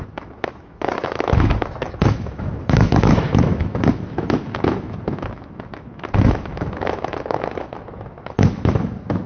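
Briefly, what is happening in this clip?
Aerial fireworks shells bursting overhead, a long series of sharp bangs with echoing tails.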